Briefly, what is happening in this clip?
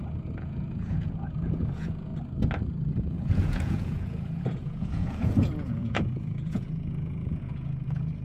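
A boat's engine running steadily while a crab-trap line is hauled in by hand.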